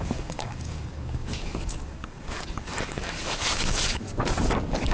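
Footsteps and handling noises as a man walks across the room and picks something up, with scattered clicks and rustles that are loudest about four seconds in.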